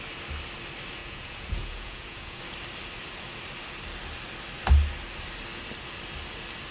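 Scattered faint computer clicks over a quiet room hiss, with one louder click and a low thump about five seconds in.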